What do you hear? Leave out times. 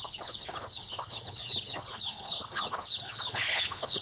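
A flock of chickens with chicks: chicks peeping nonstop in rapid, high, falling peeps, with hens clucking now and then over them.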